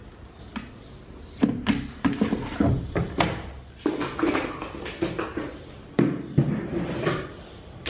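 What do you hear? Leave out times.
Plastic laundry bottles and a measuring cup being handled, with repeated knocks and clatter as soap and fabric softener are poured and put away.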